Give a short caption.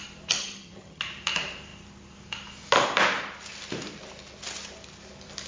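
Rubber hand roller (brayer) worked over a paper print laid on a soft clay slab: irregular crackles of paper and knocks of the roller, spaced unevenly, with a louder cluster late on. A faint steady hum lies underneath.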